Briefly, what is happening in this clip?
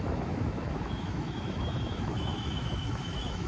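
Steady rush of road and traffic noise from a motorbike riding through city traffic.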